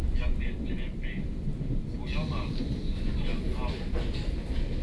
Train compartment, Compartment message broadcasting
East District, Hsinchu City, Taiwan, 6 September 2016